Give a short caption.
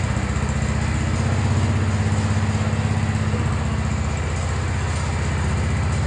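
Wheel Horse C120 lawn tractor's small engine running steadily.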